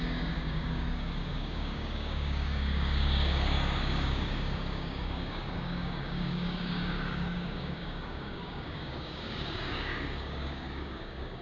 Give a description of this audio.
Walking in the market, Traffic sound, Vendors, motorcycle